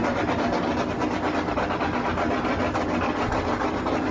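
Handheld torch flame hissing steadily with a rapid flutter, played over wet poured acrylic paint to pop air bubbles and bring up cells.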